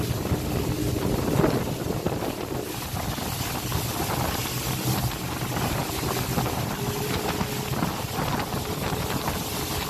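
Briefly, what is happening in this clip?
Open motorboat running at speed on a river: a steady engine hum under heavy wind buffeting the microphone and water rushing past the hull.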